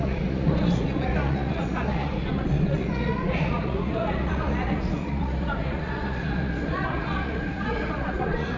South Shaanxi Road Station, Shanghai - On the platform
On the platform waiting for the train, Voice message broadcasting station, Binaural recording, Zoom H6+ Soundman OKM II
Shanghai, China